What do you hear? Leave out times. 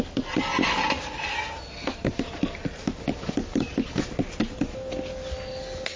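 Hands patting and slapping balls of bhatura dough flat on an oiled wooden board.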